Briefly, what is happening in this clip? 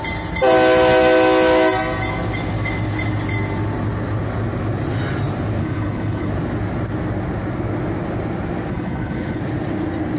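GE B23-7 diesel locomotives' multi-chime air horn sounding four blasts, long, long, short, long: the grade-crossing signal. After the last blast, the locomotives' diesel engines and the wheels of the passing locomotives and covered hopper cars run past steadily and louder.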